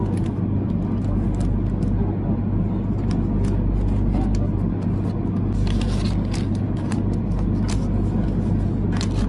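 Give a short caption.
Clear plastic photocard sleeves crinkling and rustling as cards are slid in and handled, with scattered sharp crackles over a steady low hum.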